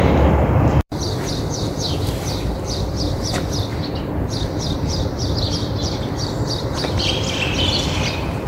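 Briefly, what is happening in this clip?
Small birds chirping in quick, repeated high chirps, with a few longer calls, over steady low street background noise.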